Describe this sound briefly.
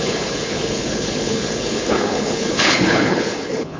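Industrial forge machinery working red-hot metal: a steady, dense roar and hiss.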